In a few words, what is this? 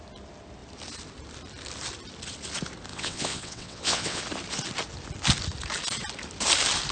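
footsteps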